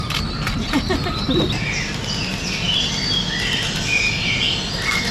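Outdoor ambience with birds chirping in short high calls through most of it, and a few light clicks in the first second or so.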